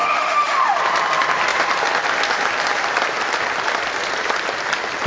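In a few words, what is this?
applause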